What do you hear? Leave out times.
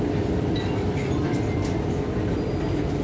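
MTR Kwun Tong Line Q-Train metro train running, heard from inside the passenger car: a steady rumble of wheels and running gear with a steady hum.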